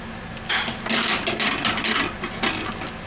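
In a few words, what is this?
hand tools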